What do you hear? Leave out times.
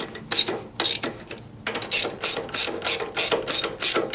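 Socket ratchet wrench clicking as a nut is run down to tighten a bolt.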